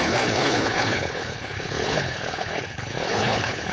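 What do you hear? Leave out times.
Several pit bike engines idling and revving together, their revs rising and falling.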